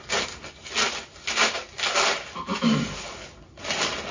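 Plastic and paper packaging rustling and crinkling in short, irregular bouts as a mail-order shipping bag is opened and its contents pulled out.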